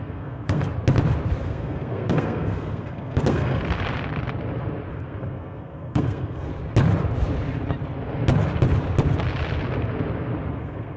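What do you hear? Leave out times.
Fireworks barrage (starmine).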